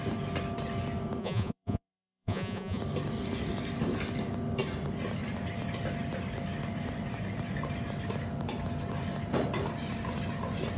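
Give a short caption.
Metal spoon stirring and scraping a tomato mixture in a stainless steel bowl, with occasional clinks against the side, over a steady background hum.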